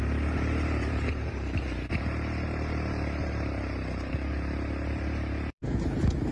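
ATV engine running steadily under way, with a brief cut-out about five and a half seconds in before it resumes.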